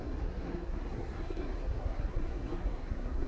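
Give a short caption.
Steady low rumble of the city and railway yard ambience, with a faint steady hum and no single event standing out.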